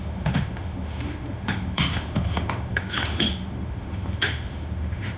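Light, irregular clicks and knocks of wooden toy trains and track pieces being handled, about half a dozen spread over a few seconds.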